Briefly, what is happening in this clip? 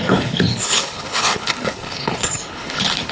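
A hand knocking and slapping on a whole watermelon.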